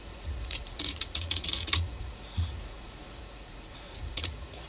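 Computer keyboard typing: a quick run of keystrokes about half a second in, then a couple of single clicks later, over a faint low hum.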